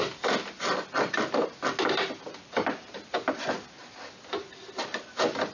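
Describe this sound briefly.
Pry bar levering at the plastic tabs that hold the AC condenser and transmission cooler to a car radiator: an irregular run of creaks, scrapes and knocks as the tabs are broken off.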